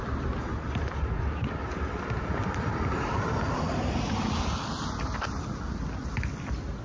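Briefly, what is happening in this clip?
Road traffic running past.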